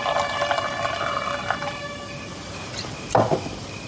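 Champagne being poured into a glass, the pour trailing off about two seconds in. A single sharp click comes a little past three seconds, the loudest sound.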